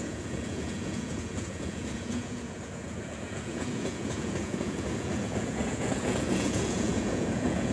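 Freight train's tank cars and covered hoppers rolling past: a steady rumble and clatter of steel wheels on the rails, growing louder in the second half.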